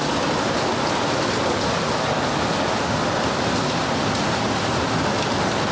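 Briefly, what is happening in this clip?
Hail and heavy rain from a decaying supercell pelting down, hailstones of 2–4 cm among the downpour: a dense, steady hiss of impacts.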